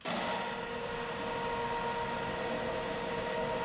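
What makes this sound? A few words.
drill press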